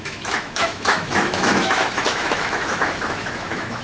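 Audience applauding: many hands clapping together, thinning out and fading over the last second or so.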